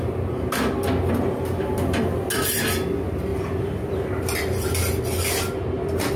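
Metal spatula scraping and clinking on a tawa as a cheela is turned and pressed, then lifted onto a steel plate. Several short scrapes, the longest about two seconds in, over a steady hum.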